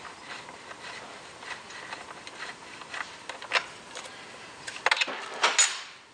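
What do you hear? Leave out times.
Socket ratchet and extension clicking in light, irregular ticks as a brake caliper mounting bolt is backed out.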